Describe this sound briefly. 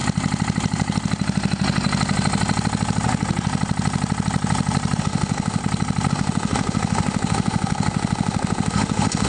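Honda GC160 single-cylinder pressure-washer engine running with its governor linkage disconnected, so it sits at a low, near-idle speed.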